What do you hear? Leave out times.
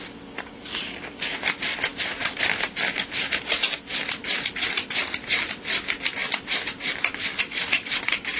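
Paper US dollar bills being counted by hand, thumbed through one at a time in a folded stack.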